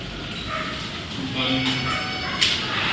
Münzgasse, Tübingen - Münzgasse, Tübingen 2
Mittelalterliche Gasse mit Fachwerkhäusern, Fußgängerzone.
Kirchenglocken, Fußgänger, Fahrrad, leichter Regen.
Church bells, pedestrians, bicycle, light rain.